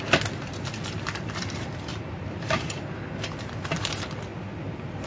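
Aluminium foil crinkling as it is pressed and folded by hand over the rim of a cup, an irregular run of small crackles and clicks.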